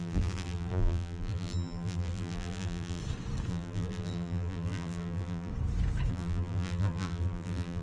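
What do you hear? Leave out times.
Cloth wiping and rubbing inside an engine's oil filter housing to clean out dirt.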